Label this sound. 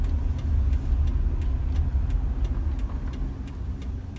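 car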